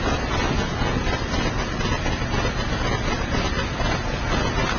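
Steady rushing noise with a low rumble, even throughout.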